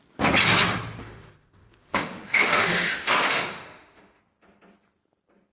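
A door banging: four loud bangs, one about half a second in and three close together a couple of seconds later, each ringing out for about a second.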